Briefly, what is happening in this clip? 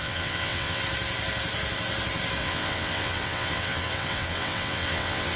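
Vacuum membrane press running with a steady machine hum that holds several constant tones.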